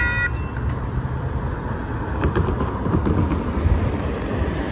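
Railroad crossing warning bell sounding in repeating pulses, stopping about half a second in as the gates finish rising; after that, a steady low rumble.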